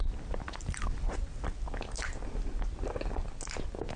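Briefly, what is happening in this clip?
Close-miked biting and chewing of a chocolate dessert: many short, crisp crunches and mouth clicks, spaced unevenly.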